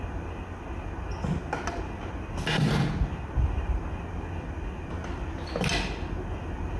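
A few sudden thumps in a glass tank as a bullfrog shifts and lunges on the floor, the loudest about three seconds in and another near six seconds. A low steady hum runs underneath.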